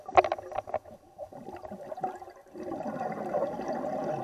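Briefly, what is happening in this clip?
Underwater scuba breathing through a regulator.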